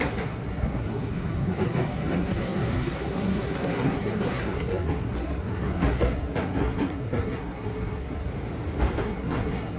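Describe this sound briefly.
JR East 205 series 1100 subseries electric train running, heard from inside a motor car: a steady rumble of wheels on rail, with sharp clicks from the rail joints at irregular intervals.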